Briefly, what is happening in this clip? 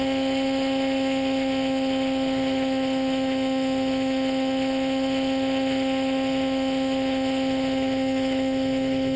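RC model plane's motor and propeller running at steady cruise throttle, heard from on board.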